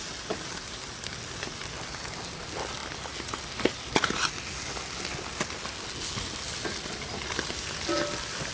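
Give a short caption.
Fish sizzling on a charcoal grill grate, with a few sharp clicks of metal tongs on the grate and fish as the cooked fish are turned and lifted off.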